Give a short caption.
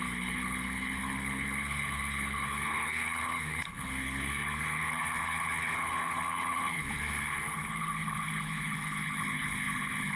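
Motorcycle engine pulling hard at speed, its pitch climbing steadily.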